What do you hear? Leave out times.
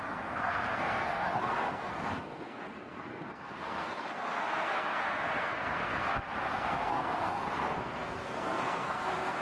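Motorway traffic passing: the tyre and engine noise of lorries and cars rises and fades as each vehicle goes by, in several separate swells.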